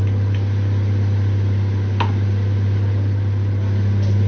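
Steady low electrical or motor hum, like a fan running, with a faint high whine over it. A single sharp click about two seconds in.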